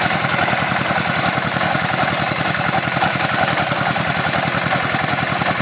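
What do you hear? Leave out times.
Walk-behind double-drum vibratory roller running steadily, its engine going at an even pace as it rolls over a crushed-stone track.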